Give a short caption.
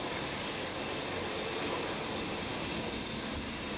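Stockholm Metro C6 subway car in motion, heard from inside the car: a steady running rumble and hiss from the wheels on the track.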